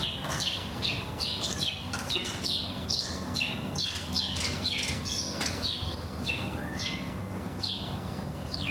Les Jardins de Carthage - Sidi Daoud, Tunis, Tunisie - Morning birds
birds, dog, rooster
Tunisia